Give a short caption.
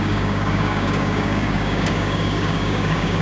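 Vehicle engine running steadily while the vehicle drives along.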